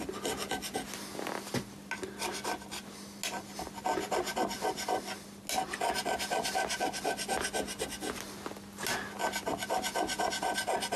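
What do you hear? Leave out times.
Flat hand scraper working an aluminium plate: rapid short scraping strokes in runs, broken by brief pauses, with a few sharper clicks. Little pressure is needed because aluminium is soft.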